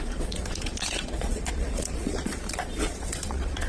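Scattered light clicks and rustles, with a sharper click about a second in, over a steady low hum: handling noise from an aluminium bicycle pedal being turned over in the hand.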